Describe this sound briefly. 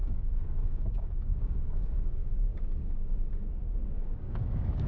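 A four-wheel-drive vehicle driving along a rough sandy dirt track, heard from inside the cab: a steady engine drone with tyre and body rumble.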